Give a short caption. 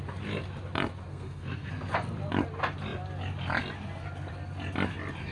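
Domestic pigs in a wooden pen grunting and feeding, with many short, irregular grunts and eating noises over a steady low hum.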